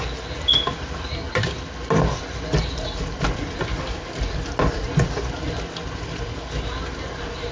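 Plastic spatula knocking and scraping against a nonstick frying pan as onions and patties are stirred, a few scattered sharp knocks, the loudest about two and four and a half seconds in, over a faint sizzle of frying.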